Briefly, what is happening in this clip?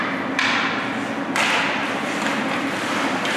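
Ice rink ambience during youth hockey play.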